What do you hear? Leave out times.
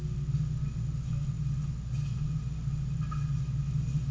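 Steady low hum that stays constant throughout.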